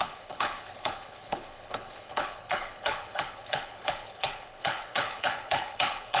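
Kitchen knife slicing matsutake (tanoak) mushrooms on a cutting board: sharp knocks of the blade hitting the board. They come irregularly at first, then settle into a steady rhythm of about three cuts a second that grows louder.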